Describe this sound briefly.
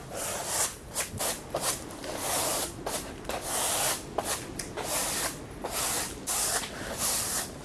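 A small hand brush sweeping a tent's canvas floor into a plastic dustpan.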